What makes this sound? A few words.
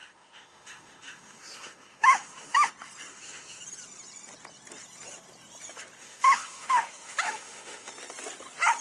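dog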